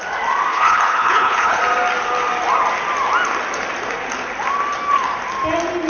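Audience applauding, with high drawn-out cheers and whoops over the clapping.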